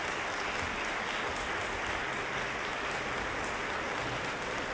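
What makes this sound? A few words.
audience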